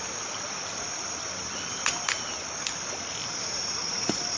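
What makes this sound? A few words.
insects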